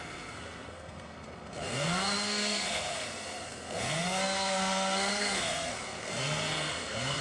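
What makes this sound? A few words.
chainsaw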